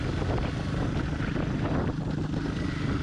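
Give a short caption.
Honda C90 step-through motorcycle's small single-cylinder engine running steadily at cruising speed, with wind noise on the bike-mounted microphone.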